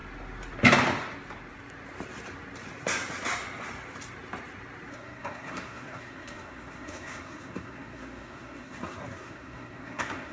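Knocks and light clicks as a Jack Russell Terrier puppy moves about in a wire exercise pen. There is one loud knock about a second in, two more around three seconds, scattered small clicks between, and a few more knocks near the end.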